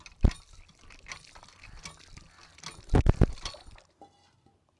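Metal hand pump being worked by its handle: clanks and clinks on the strokes, with water splashing from the spout. The sound stops about four seconds in.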